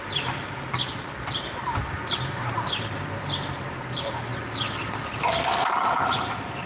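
Caged parakeets chirping: a short falling chirp repeats about twice a second, wings flap in a brief burst about five seconds in, and one loud falling call comes just before the end.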